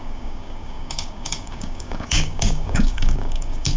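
Typing on a computer keyboard: a few quiet key clicks, then a quicker run of keystrokes in the second half.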